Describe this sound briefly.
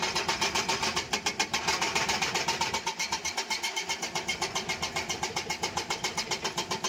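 Hydraulic breaker on a Volvo EC240B LC excavator hammering broken rubble in rapid, steady blows, with the excavator's diesel engine running beneath.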